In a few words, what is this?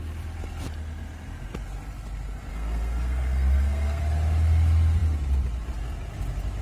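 engine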